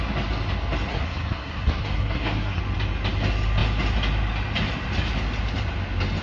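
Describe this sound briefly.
Train running along the tracks: a steady low rumble with irregular clicking and clacking of wheels over rail joints and switches.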